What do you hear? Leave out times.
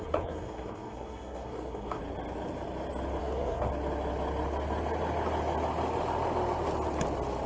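An M816 6x6 military wrecker's six-cylinder Cummins diesel engine running.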